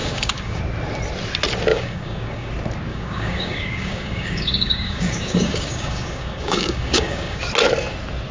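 Soft scrapes and crunches of a hand trowel and fingers working crumbly garden soil while digging planting holes, with a few sharp knocks, the loudest near the end. A bird chirps faintly in the middle.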